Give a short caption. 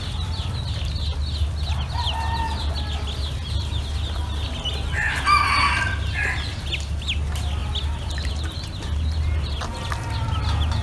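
A brood of Pekin ducklings peeping continuously, a dense stream of short, high-pitched peeps.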